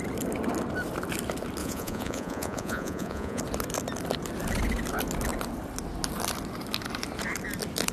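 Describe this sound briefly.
Sulphur-crested cockatoos and rainbow lorikeets feeding on seed, beaks cracking and picking at the seed with many small clicks, with soft scattered chirps and calls from the birds.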